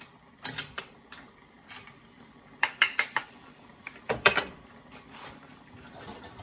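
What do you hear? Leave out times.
Wooden spatula stirring mussels in their shells around a wok, with shells and spatula clattering against the pan in quick, irregular knocks.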